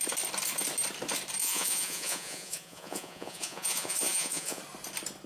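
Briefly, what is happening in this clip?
Brass screw couplings on copper refrigerant lines clicking and rattling as they are unscrewed by hand and pulled apart.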